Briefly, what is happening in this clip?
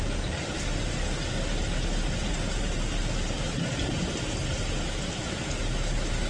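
Rain falling steadily.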